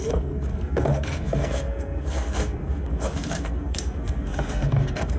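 Photocards and plastic binder sleeves being handled: soft rustling with scattered light clicks, and one sharper tick about four seconds in.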